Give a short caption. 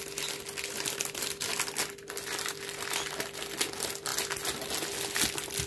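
Clear plastic packaging crinkling as it is handled around a rolled diamond painting kit, with a faint steady hum underneath.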